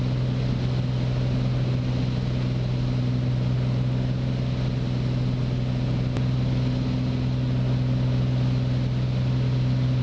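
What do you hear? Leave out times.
Beechcraft Bonanza A36's six-cylinder piston engine and propeller droning steadily in the climb after takeoff, one strong low hum with overtones.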